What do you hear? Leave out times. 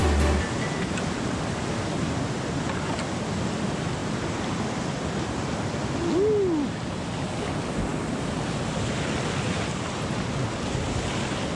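Whitewater rapids rushing and churning close around a kayak, a steady loud roar of moving water heard from the boat itself.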